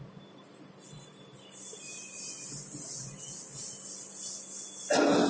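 Cloth duster wiping chalk off a chalkboard in repeated strokes, a faint rhythmic hiss. About four and a half seconds in comes a short, loud cough.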